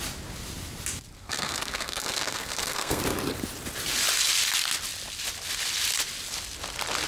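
Fresh kale and curly parsley rustling and crackling as they are pulled apart by hand and pushed into plastic bags, with bag plastic crinkling. Quiet at first; the crinkling starts about a second in and goes on unevenly with a few sharper crackles.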